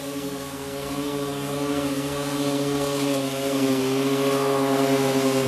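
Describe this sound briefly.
Petrol lawn mower engine running steadily at cutting speed.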